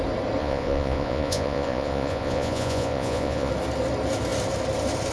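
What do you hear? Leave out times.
Steady background hum in a small room, with a few faint clicks and rustles as artificial flower stems are handled and pushed into floral foam in a wicker basket.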